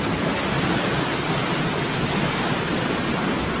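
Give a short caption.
Floodwater rushing through a street as a fast, muddy torrent.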